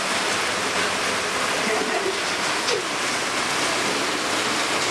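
Steady rushing, water-like noise, with faint brief voice sounds about two and three seconds in.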